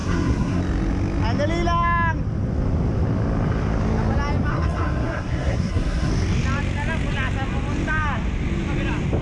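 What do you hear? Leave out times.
Wind buffeting the microphone of an action camera on a moving bicycle, a steady rough rumble throughout. Riders' voices call out several times over it.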